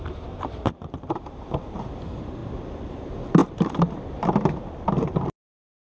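Handling noise: a run of sharp knocks and clunks over a low steady rumble, the loudest cluster about three and a half to five seconds in. The sound cuts off abruptly about five and a half seconds in.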